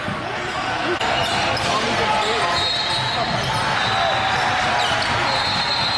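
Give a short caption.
A basketball dribbled on a hardwood court, with many voices of players and spectators echoing in a large gym.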